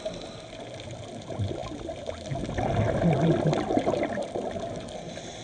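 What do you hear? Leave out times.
Scuba diver breathing through a regulator underwater.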